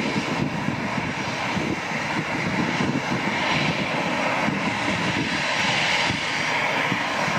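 Boeing 747-400's four turbofan engines at takeoff thrust during the takeoff roll, heard from behind the jet: a steady low rumble with a hiss above it.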